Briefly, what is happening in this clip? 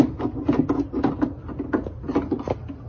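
Irregular light clicks, clanks and rattles of metal parts being handled: the chrome exterior door handle and its latch rod being worked by hand inside a C3 Corvette door.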